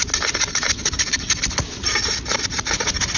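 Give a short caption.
A cleaver blade shaving and scraping a thin bamboo strip: a long run of quick, light scrapes and clicks.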